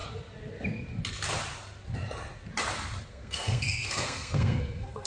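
Badminton players' shoes on a court mat between rallies: scattered footfalls and a few heavy thuds, short high squeaks, and sharp knocks echoing in a large hall.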